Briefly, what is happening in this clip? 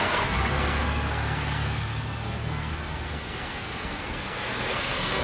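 Traffic driving past on a rain-soaked highway: tyres hissing through standing water in several swelling and fading passes, over a steady wash of rain.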